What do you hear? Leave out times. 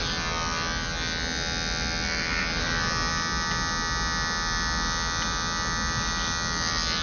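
Electric hair clippers running with a steady buzz as they cut long wet hair held on a comb, used for bulk removal of length.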